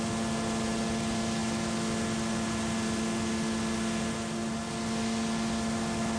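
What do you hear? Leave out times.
Zenith 750 Cruzer light aircraft's Viking 130 engine and propeller giving a steady drone at climb power just after takeoff, over a steady hiss of rushing air.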